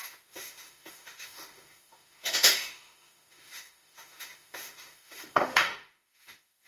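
Kitchen clatter of dishes and utensils being handled, with small knocks throughout and two louder clatters, about two and a half seconds in and about five and a half seconds in, the second as a bowl is set down on the counter.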